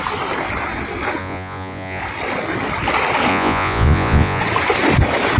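Steady rush of flowing river water with wind, and a few low bumps on the microphone in the last two seconds.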